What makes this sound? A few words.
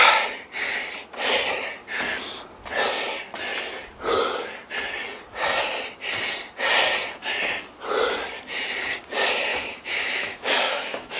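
breathing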